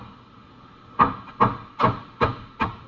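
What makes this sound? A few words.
hammer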